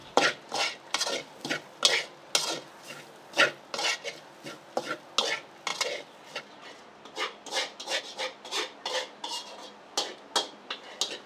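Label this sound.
wok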